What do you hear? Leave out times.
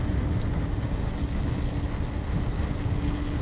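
Wind rushing over the microphone and tyres rolling on asphalt as a mountain bike coasts fast downhill.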